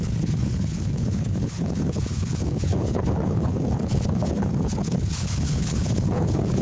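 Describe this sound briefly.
Wind buffeting the camera microphone.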